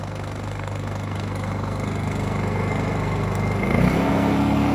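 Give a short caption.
Honda EU2000i inverter generator running on propane.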